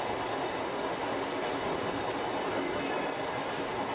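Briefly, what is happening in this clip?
Tobu 5700 series electric train with nose-suspended traction motors running at steady speed, heard from the cab: an even running noise of motors and wheels on the rails, without a break or change.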